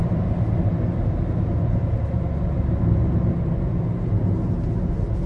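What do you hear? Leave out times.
Maruti Suzuki Baleno driving, heard from inside the cabin: a steady low engine and road rumble.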